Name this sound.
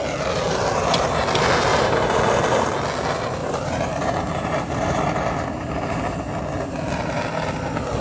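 gas torch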